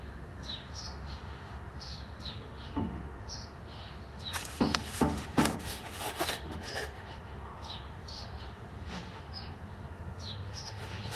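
Birds chirping repeatedly in the background over a steady low rumble. About four and a half to six and a half seconds in comes a short run of loud crackling clicks from a spark plug socket set's card-and-plastic blister pack being handled.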